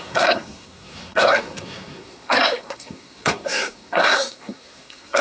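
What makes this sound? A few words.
belching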